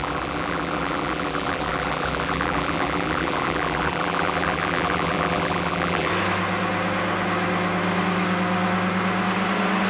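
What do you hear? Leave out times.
Cummins inline-six turbo diesel in a Ram 3500 running hard on a chassis dynamometer, its driven wheels spinning the rollers. The engine note changes in steps several times.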